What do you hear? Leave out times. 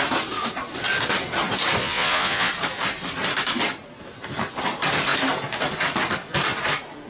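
Loose sheets of paper rustling and crackling as they are handled and leafed through, in short irregular bursts.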